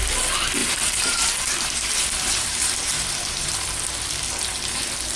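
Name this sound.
frying food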